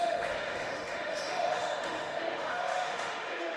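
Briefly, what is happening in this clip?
Gymnasium game sound.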